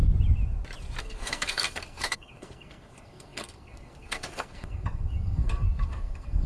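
Clicks and knocks of camping kitchen gear being handled and set out, between stretches of low rumble at the start and again from about four and a half seconds in.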